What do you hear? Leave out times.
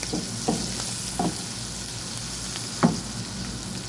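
Pre-boiled goat meat and bell peppers sizzling in a pan while a wooden spatula stirs them.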